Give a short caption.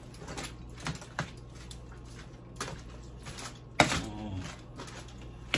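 A plastic spatula scraping and tapping in a disposable aluminium foil tray while marinade is worked through pieces of pork bone, with scattered small clicks and foil crinkles.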